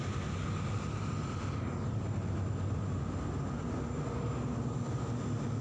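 Loud, steady machinery drone: a deep, even rumble with a faint constant whine above it.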